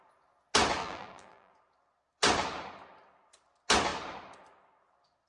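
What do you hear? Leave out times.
Ported SIG P320 pistol firing at an indoor range, each shot echoing off the walls.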